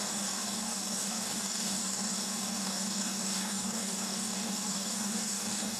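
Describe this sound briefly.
Feed extruder making floating pellets, running steadily under load: a continuous low hum with a loud steady hiss over it, unchanging throughout.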